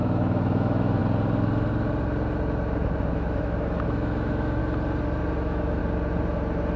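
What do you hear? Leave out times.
Suzuki DL650 V-Strom's 645 cc V-twin running through a titanium Akrapovic exhaust while riding at road speed.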